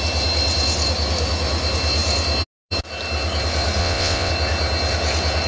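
Locomotive running at idle: a steady, evenly pulsing low throb with a thin high whine. The sound cuts out completely for a moment a little under halfway through.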